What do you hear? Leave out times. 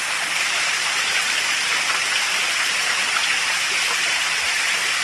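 Small rock-garden waterfall, water falling in thin streams over stacked rocks and splashing steadily.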